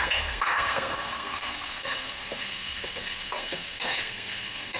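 Shredded chicken frying in a steel wok, sizzling steadily, while a metal ladle stirs it and scrapes against the pan. The sharpest scrapes come just after the start and about four and five seconds in.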